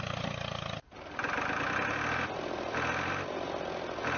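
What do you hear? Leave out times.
A diesel tractor engine running steadily.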